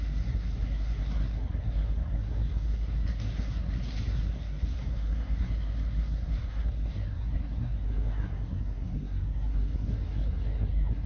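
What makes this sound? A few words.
wind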